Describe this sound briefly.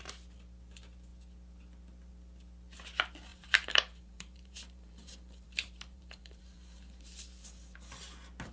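A sheet of paper being pressed and creased into a squash fold by hand.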